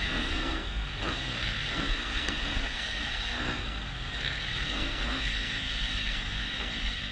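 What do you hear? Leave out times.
KTM motocross bike's engine revving up and down through the gears, heard from on the bike, over a steady rush of wind noise.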